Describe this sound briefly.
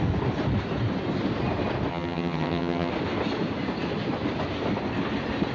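Grand Trunk Western freight train's cars rolling past, a steady run of wheel noise with the wheels clacking over rail joints.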